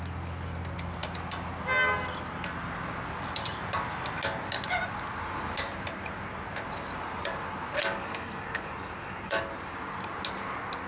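Light metallic clicks and ticks from pliers working a steel split pin out of the front axle hub nut of a Toyota Land Cruiser 200. The clicks come irregularly, with a short ringing clink about two seconds in and two louder clinks in the second half.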